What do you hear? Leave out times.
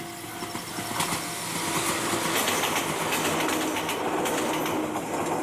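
Ohmi Railway 800-series electric train passing.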